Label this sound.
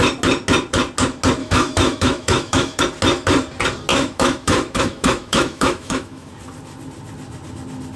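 dough punching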